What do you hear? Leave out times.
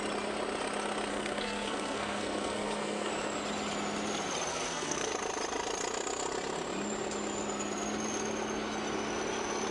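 Crawler bulldozer's diesel engine running steadily.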